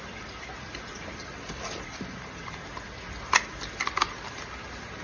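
A few light clicks and knocks of handling, bunched between about three and four seconds in, as a small cardboard box is taken out of a foam-lined carrying case, over a steady low background noise.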